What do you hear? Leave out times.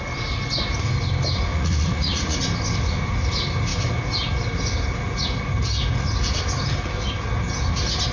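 Small birds chirping over and over in short, irregular notes, over a steady low hum.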